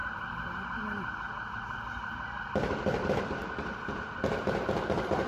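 A siren holding a steady high tone, with two bursts of rapid gunfire, the first about two and a half seconds in and a louder one near the end.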